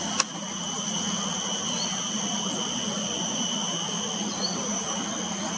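Steady ambient hiss with a continuous thin, high insect drone, broken by a single sharp click about half a second in.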